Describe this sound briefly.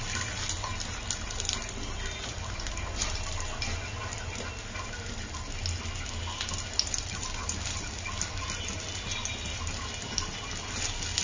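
Oil sizzling and crackling around two stuffed egg parathas shallow-frying in a pan, a steady stream of fine pops, with a steady low hum underneath.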